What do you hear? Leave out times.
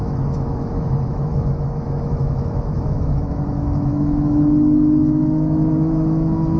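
Porsche 911 GT3's naturally aspirated flat-six, heard from inside the cabin while driven hard on track.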